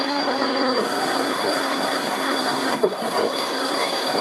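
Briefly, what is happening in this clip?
Karosa B941 articulated city bus's diesel engine running steadily.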